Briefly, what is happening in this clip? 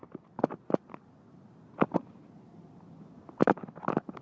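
Handling noise from a phone's microphone.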